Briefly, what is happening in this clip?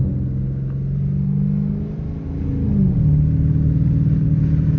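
Dodge Challenger R/T's 5.7-litre Hemi V8, heard from inside the cabin while driving, its pitch rising and falling with the throttle.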